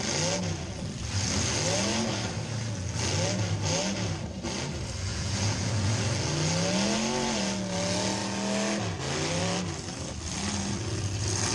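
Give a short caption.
Demolition derby car's V8 engine heard from inside the cab, revving up and falling back over and over as the car accelerates and backs off.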